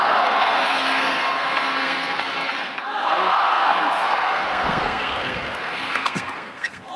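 Large arena crowd at a table tennis match applauding and cheering, with shouts rising out of the noise now and then. It dies down about six and a half seconds in.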